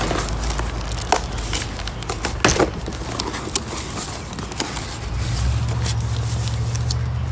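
Cardboard box being opened by hand: flaps pulled back and handled, with two sharp snaps, one about one and a half seconds in and one near three seconds. A low steady rumble comes in about five seconds in.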